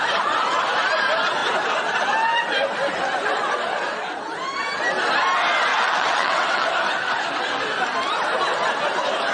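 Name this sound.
audience laughter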